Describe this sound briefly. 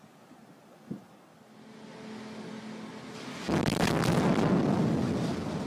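An underwater explosion heard from shore.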